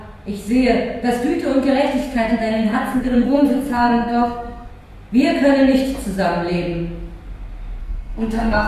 Salon Petra - Salon Petra: T.S.Eliot + Lautreamont
kathrin and monica from salon petra performing Lautreamont
Berlin, Germany